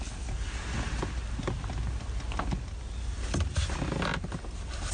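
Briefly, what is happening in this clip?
Scattered knocks and clicks as gloved hands work a steering-wheel hub adapter on the column, the hub pressing against the plastic steering column cover, over a steady low rumble.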